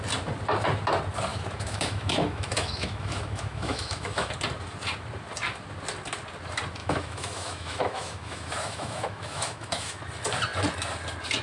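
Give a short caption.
Scattered light crackles and taps of hands pressing and smoothing a foil-faced heat-insulation sheet onto the underside of a car bonnet.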